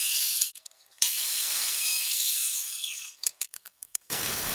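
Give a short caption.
A string of separate bursts of power-tool work on 1-inch square steel tubing: an angle grinder with a flap disc grinding the steel.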